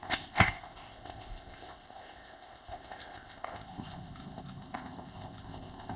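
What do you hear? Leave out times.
Several Zuru Robo Fish toys' small battery motors ticking and buzzing rapidly as they wag the fishes' tails.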